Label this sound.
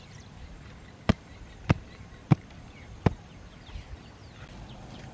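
bamboo tray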